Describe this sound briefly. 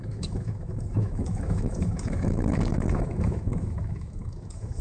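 Vehicle driving over a gravel track, heard from inside the cabin.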